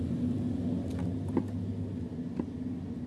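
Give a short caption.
Scissors snipping through wooden ice cream sticks: a few sharp clicks over a steady low hum.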